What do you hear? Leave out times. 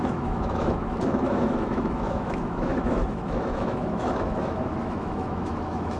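Passenger train running, heard from inside the car: a steady rumble with scattered light clicks.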